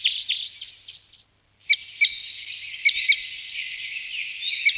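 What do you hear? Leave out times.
A small songbird singing in long phrases of rapid, repeated high notes.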